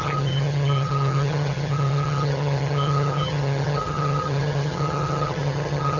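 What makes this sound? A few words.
bulldozer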